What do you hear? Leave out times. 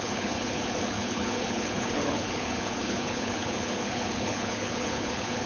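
Blower door fan running steadily as a hum with a few held tones, keeping the house depressurized at about 15 pascals for a leak check.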